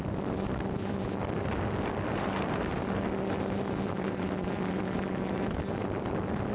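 Multirotor drone's propellers humming steadily as it hovers, with wind buffeting the microphone.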